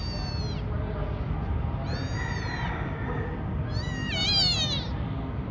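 Kitten meowing three times, high-pitched cries that fall in pitch. The third, about three and a half seconds in, is the longest and loudest and wavers.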